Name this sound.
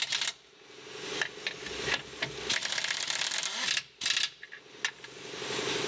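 impact wrench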